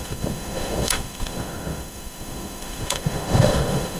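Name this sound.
fishing reel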